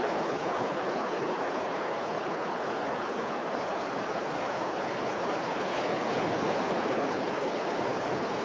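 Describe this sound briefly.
Ocean surf breaking and washing up a sandy beach, a steady rush of waves with no clear lulls.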